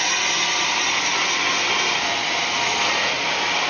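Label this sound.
band sawmill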